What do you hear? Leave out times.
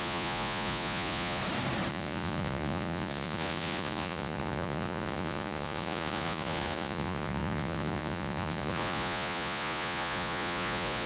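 Tammermatic UltraLux rollover car wash in its brush stage: the rotating wash brushes sweep over a car while water sprays, making a loud, steady rushing hiss.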